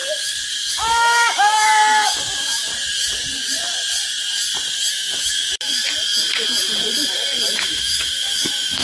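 Steady high-pitched drone of insects in the surrounding forest. About half a second in comes a short call of two held notes, and a few sharp clicks follow in the second half.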